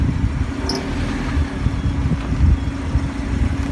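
Road and engine noise of a car in motion, a steady low rumble with a faint steady hum running through it.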